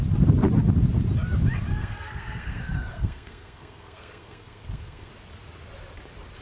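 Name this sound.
rooster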